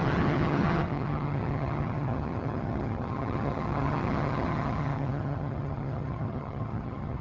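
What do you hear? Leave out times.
Town street traffic.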